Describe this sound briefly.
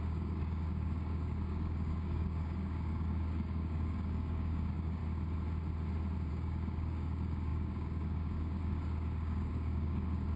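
Cessna 172's piston engine and propeller droning steadily in level flight, heard from inside the cockpit.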